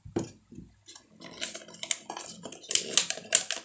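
Paper crinkling and rustling with a quick run of small clicks, as paper is handled and fitted over the end of a cardboard tube with a rubber band. It gets busier about a second in.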